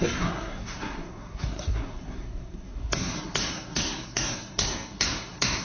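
Hammer blows on steel scaffolding: scattered knocks and clanks, then about three seconds in a run of about seven sharp, evenly spaced strikes, a little over two a second.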